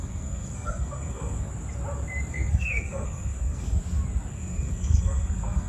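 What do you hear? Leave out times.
Birds calling on and off over a steady low rumble.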